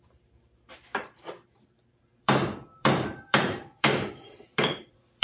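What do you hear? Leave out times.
Hammer striking aluminum scrap on the anvil of a cast-iron bench vise, breaking it up for melting, with metal pieces clinking.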